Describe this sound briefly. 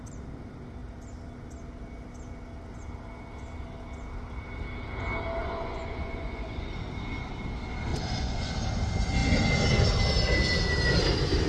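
Airbus A321neo jet on final approach.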